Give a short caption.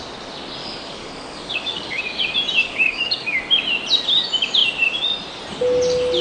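Birdsong from a field recording.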